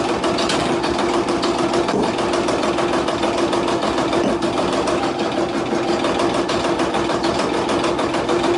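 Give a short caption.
Home embroidery machine (a 770) stitching out a design at a steady running speed.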